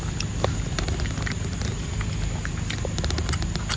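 A macaque chewing soft mango close up, with many small wet clicks and smacks of its mouth, over a steady low rumble.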